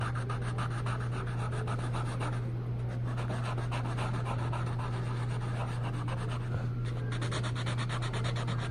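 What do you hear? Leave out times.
Colored pencil scratching back and forth on coloring-book paper in quick, continuous shading strokes, pausing briefly a few times. A steady low hum runs underneath.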